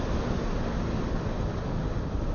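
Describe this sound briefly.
Motorcycle ridden at speed.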